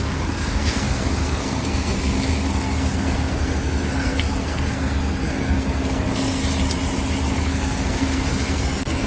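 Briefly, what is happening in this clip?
Chicken sizzling on a charcoal grill over hot coals, a steady hiss over a constant low engine-like hum, with a few light clicks of a metal fork against the grate.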